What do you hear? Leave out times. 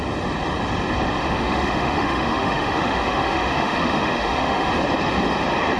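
Explosion of an airliner crashing into the World Trade Center's South Tower.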